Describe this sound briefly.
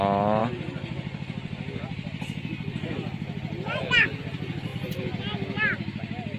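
An engine idling steadily with a fast, even pulse, under the voices of an outdoor crowd.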